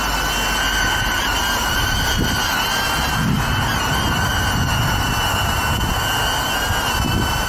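Small HoverAir X1 camera drone's propellers giving a steady high-pitched whine that wavers slightly in pitch, with irregular low puffs of wind buffeting the microphone.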